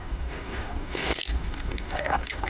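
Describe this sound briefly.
Close-miked sipping and swallowing of Diet Dr Pepper from a glass.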